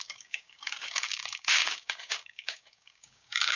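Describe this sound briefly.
Close-miked chewing and crunching of tiny hard candies, likely Nerds.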